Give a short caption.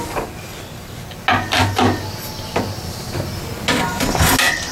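Irregular metallic clicks and taps of aluminum balusters being fitted into the top and bottom rails of an aluminum railing.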